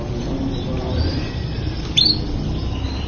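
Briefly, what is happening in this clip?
Caged songbird chirping in short, sharp calls.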